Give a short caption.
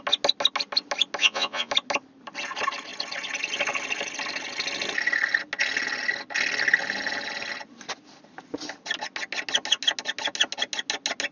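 A hand file scraping across a wooden maple saw handle as it is shaped, in quick back-and-forth strokes. The strokes pause briefly a few times.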